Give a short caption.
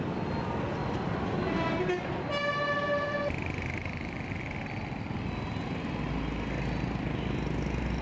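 Busy street traffic: buses, cars and motorcycles running past with engine drone. Vehicle horns sound a few times.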